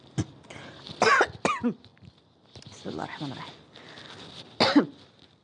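A woman coughing in a fit: a run of short, harsh coughs in the first two seconds, a softer voiced stretch, then one more loud cough near the end.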